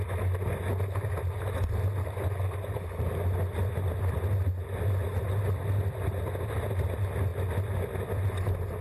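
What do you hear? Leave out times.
Water rushing and splashing along a stand-up paddleboard as it rides a small wave, heard through a camera mounted on the board, with a steady low rumble throughout.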